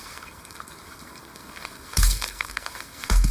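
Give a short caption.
A wooden stake being pounded into soft earth with a heavy hand-held striker.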